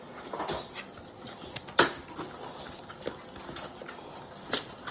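Foil trading-card booster packs and cardboard packaging being handled: light rustling and crinkling with a few sharp taps, the loudest about two seconds in.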